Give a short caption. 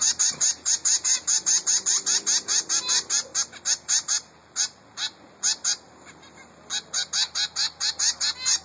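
Three-week-old zebra finch fledgling begging for food.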